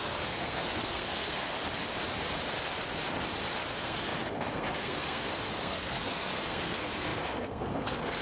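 Steady, even hiss of rushing noise with no motor tone in it.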